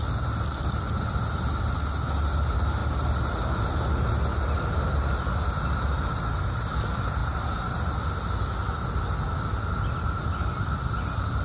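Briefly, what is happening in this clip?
A dense chorus of periodical cicadas buzzing from many insects in the bushes.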